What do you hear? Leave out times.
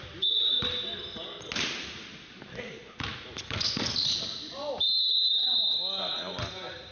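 A basketball being dribbled on a hardwood gym court, bouncing in quick runs, with voices around it.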